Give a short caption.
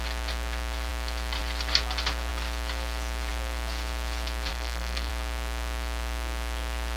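Steady electrical hum on the recording, with a few faint, scattered clicks and rustles.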